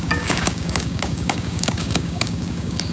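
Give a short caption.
Wood campfire crackling with irregular sharp snaps that come in clusters, mixed with light knocks of lemongrass being cut and smashed with a wooden pestle, over a steady low hum.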